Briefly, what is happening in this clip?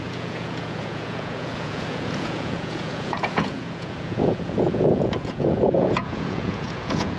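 Steady wind and surf noise.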